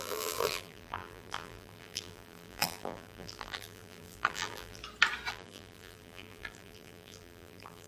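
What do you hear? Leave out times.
People eating spicy braised chicken with glass noodles: quiet chewing with scattered clinks and scrapes of spoons, chopsticks and a ladle against bowls and a metal pan. A faint steady hum sits underneath.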